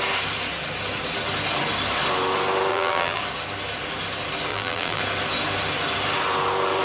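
Electric chaff cutter running loud and steady, its motor humming and its blades chopping green fodder grass as it is fed in. The level rises and falls a little.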